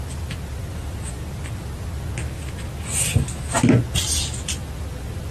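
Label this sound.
floral tape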